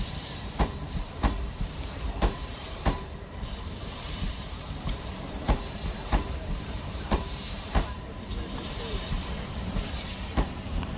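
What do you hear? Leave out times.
Electric MEMU train coaches rolling past on the adjacent track: wheels clacking over rail joints in regular pairs over a steady rumble, with a thin high wheel squeal coming and going.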